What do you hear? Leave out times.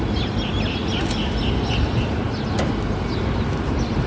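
Steady outdoor hum of distant road traffic.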